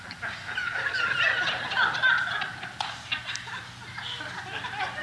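Audience laughing faintly: scattered chuckles and snickers from many people.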